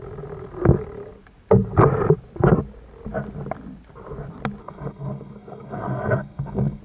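Underwater sound of unknown origin: a run of irregular sharp knocks and short rasping pulses, loudest and closest together about two seconds in, then weaker and more spaced, over a faint steady low hum.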